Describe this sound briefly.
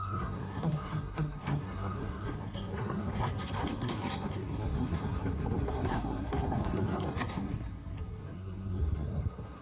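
JCB JS131LC Plus tracked excavator's diesel engine running steadily.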